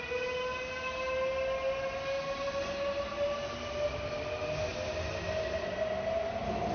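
Toei 6300 series subway train's Mitsubishi IGBT-VVVF inverter and traction motors whining as the train pulls away, a stack of tones climbing steadily in pitch as it accelerates, over low rolling noise from the wheels.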